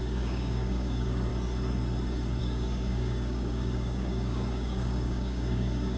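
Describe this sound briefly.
Steady low background hum with nothing else distinct: room tone.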